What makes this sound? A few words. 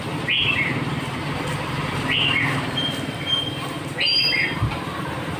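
bird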